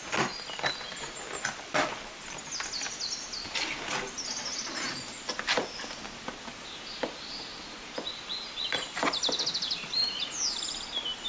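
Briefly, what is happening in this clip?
Scattered light clicks and taps of food being handled.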